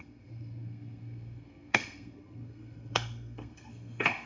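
Three sharp clicks and knocks, about a second apart, from kitchen things being handled, the first the loudest and the last a quick double, over a low hum that comes and goes.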